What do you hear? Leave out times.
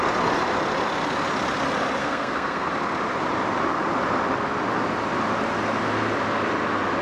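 Steady road traffic noise of a city street.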